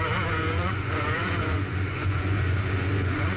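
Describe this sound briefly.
Motocross bike engine heard from a camera mounted on the bike, revving up and down rapidly as the rider works the throttle around the track, over a steady low rumble with occasional sharp knocks.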